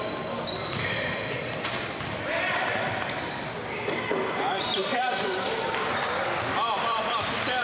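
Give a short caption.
Basketball being dribbled and bouncing on a hardwood court during a game in a large gymnasium, over the indistinct voices of players and spectators.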